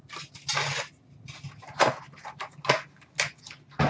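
A cardboard hockey-card hobby box and its foil packs being handled: irregular rustling and crinkling, with a few sharp clicks.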